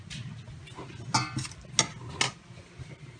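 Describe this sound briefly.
A metal slotted spoon clinking against a stainless steel colander and a glass jar while salmon roe is scooped into the jar: scattered sharp clinks.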